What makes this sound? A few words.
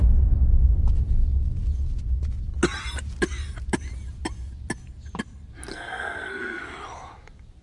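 cough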